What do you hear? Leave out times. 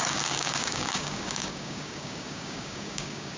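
Small balls of ground meat frying in oil in an electric skillet.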